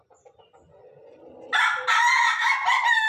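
A rooster crowing loudly: one long crow that begins a little over one and a half seconds in.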